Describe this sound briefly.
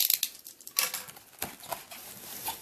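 Packing tape being slit with a utility knife and torn off a cardboard box.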